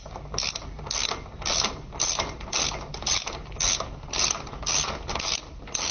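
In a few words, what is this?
ratchet wrench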